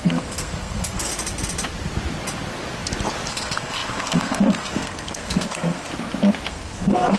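Soft-coated Wheaten Terrier chewing and smacking on soba noodles: irregular wet clicks throughout, with a few louder soft knocks near the middle and near the end.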